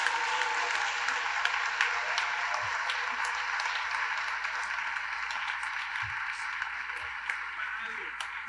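Audience applauding, a dense patter of many hands clapping that slowly dies down.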